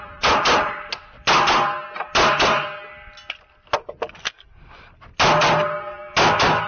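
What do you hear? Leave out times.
10mm Glock 20SF pistol firing in quick pairs, two shots on each target, with a ringing echo after each pair.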